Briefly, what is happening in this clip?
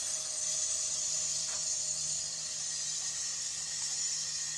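Steady machine noise: an even hiss with a low hum underneath, holding level throughout.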